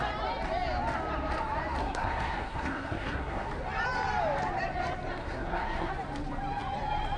Urban Centre, Binga, Zimbabwe - Women's March to Freedom Square
recordings from the first public celebration of International Women’s Day at Binga’s urban centre convened by the Ministry of Women Affairs Zimbabwe
29 April 2016, 10:36